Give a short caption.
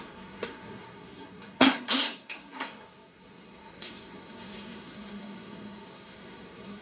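Steel kitchenware knocking and scraping: a kadhai and spoon clanking against a steel plate as spiced oil is poured and scraped out over puffed rice.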